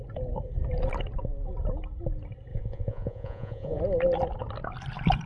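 Water heard from underwater: muffled gurgling and sloshing over a low rumble, with scattered clicks. A couple of sharp knocks near the end as the camera breaks the surface.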